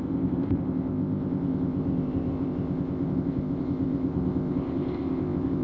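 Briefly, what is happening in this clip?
Ships' diesel engines running with a steady low rumble and hum as a harbour tug pushes a large patrol ship in to its berth.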